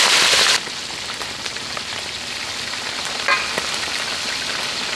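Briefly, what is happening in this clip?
Tiny frogs deep-frying in a wok of hot oil.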